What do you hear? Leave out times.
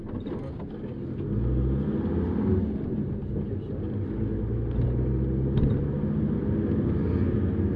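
Bus engine heard from inside the cabin, pulling away and climbing in pitch as it picks up speed.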